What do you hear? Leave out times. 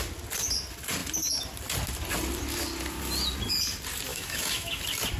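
Orange packing tape being ripped off a woven plastic sack, and the sack itself being torn open, with a series of sharp rips over steady crinkling and rustling of the plastic.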